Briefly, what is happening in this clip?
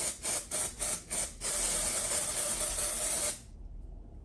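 Aerosol dry-shampoo can spraying into hair: a quick run of about seven short hissing puffs.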